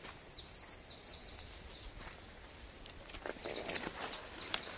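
A songbird singing a run of quick, high, down-slurred notes for about four seconds, over footsteps rustling through twigs and leaf litter on the forest floor, loudest at the very start.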